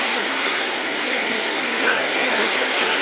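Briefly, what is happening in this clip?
Freight wagons of an intermodal container train rolling past close by: a steady rush of wheel and rail noise, with a few faint sharp clicks from the wheels on the track.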